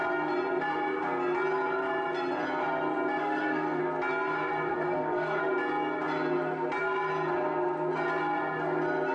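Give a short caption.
The swinging bells of San Rufino Cathedral, a peal tuned in E-flat, all but the fourth, ringing together in a full festive peal. Their strokes overlap without a break.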